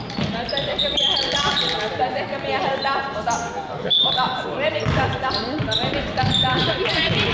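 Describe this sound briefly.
A basketball bouncing on a wooden gym floor during play.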